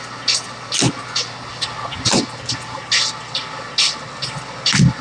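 Baseball trading cards being slid off a stack and shuffled by hand: short swishes and clicks every half second or so. The loudest come about a second in, just after two seconds and near five seconds.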